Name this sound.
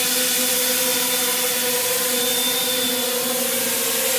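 quadcopter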